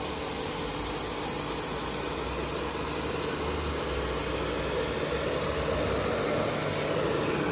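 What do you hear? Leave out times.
Pressure washer running steadily with a constant motor hum, its high-pressure water jet hissing as it sprays against fence pickets.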